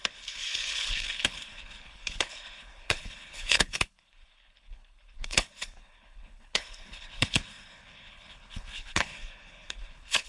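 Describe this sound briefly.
Aerial fireworks going off at close range from the mortar racks at the firing position.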